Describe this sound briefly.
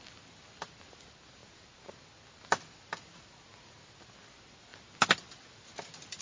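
Sharp ticks of small birds' beaks and claws on a car windshield, heard from inside the car: a few single taps.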